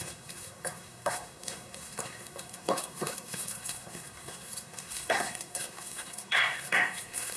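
Wooden spoon stirring and mashing a wet raw mince mixture in a bowl: soft scraping with irregular knocks of the spoon against the bowl, a few sharper ones near the end.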